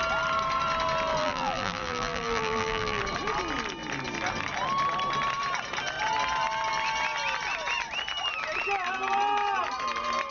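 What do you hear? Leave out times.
Crowd cheering and shouting at a goal, many high-pitched voices overlapping in long calls that glide downward.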